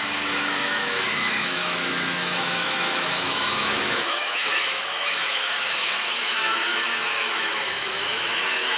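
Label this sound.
angle grinder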